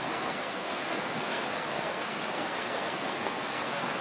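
Fast, turbulent river current rushing steadily over a riffle.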